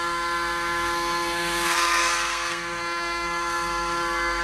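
Electric hair clipper buzzing steadily, with a louder, rougher rasp about two seconds in as the blades run through hair.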